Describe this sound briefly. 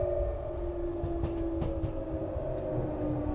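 Cabin running noise of a Tokyu 9000 series electric train, with wheels clicking over rail joints.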